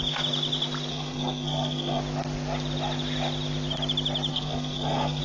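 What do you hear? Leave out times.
Night-time bush ambience.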